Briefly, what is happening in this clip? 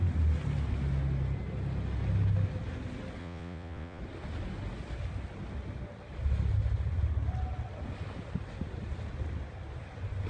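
Wind rumbling and buffeting on the microphone over the wash of water and waves.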